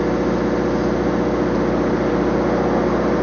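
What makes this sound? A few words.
freight train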